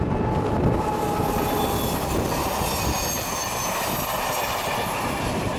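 Diesel-hauled passenger train passing close by: the diesel locomotive goes past, then the Corail coaches with their wheels clattering on the rails. From about a second in, the wheels squeal in several high-pitched tones.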